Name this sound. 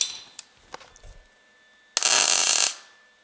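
hammer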